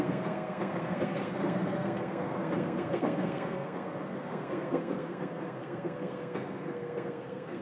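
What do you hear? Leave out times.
Interior running sound of a JR Kyushu 813 series electric multiple unit motor car: steady wheel and track rumble with repeated clicks over rail joints.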